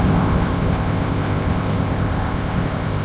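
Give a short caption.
A boat engine running steadily with an even, low hum.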